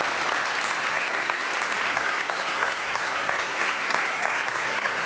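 Audience applauding: many people clapping steadily in a church.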